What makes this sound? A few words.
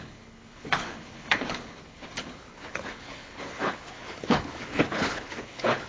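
footsteps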